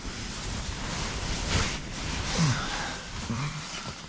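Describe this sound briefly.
A person waking in a sleeping bag: a short low groan.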